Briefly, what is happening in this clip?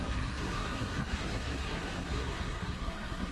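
Longtail boat's engine running steadily at speed, a loud low drone, mixed with the rush of wind and the wake's water.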